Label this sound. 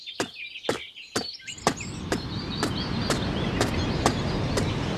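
birds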